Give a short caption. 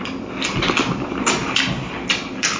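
Close-miked chewing of a mouthful of crispy-skinned fried chicken and fried shallot rice.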